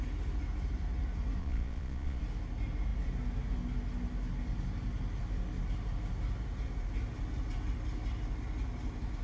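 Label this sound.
truck engine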